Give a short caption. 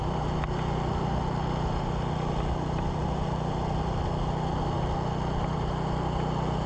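Motorcycle engine running steadily at cruising speed with a constant drone, mixed with wind rushing over the microphone, heard from the rider's seat.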